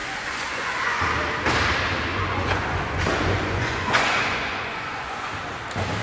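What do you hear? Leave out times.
Ice hockey play: skates scraping the ice, with a few sharp knocks of sticks, puck or boards.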